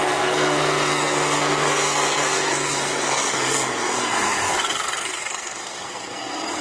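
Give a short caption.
International Harvester tractor's diesel engine running hard under load, pulling a weight-transfer sled.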